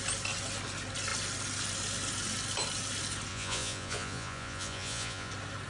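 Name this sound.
water tap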